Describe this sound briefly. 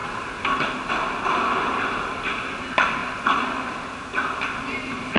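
Padel rally: a ball struck by rackets and bouncing off the court and glass walls in an echoing indoor hall.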